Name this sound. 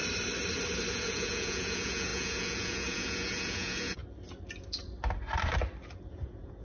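electric kettle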